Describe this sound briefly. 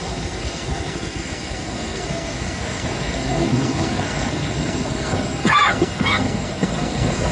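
Grenoble TAG tram approaching along curved track.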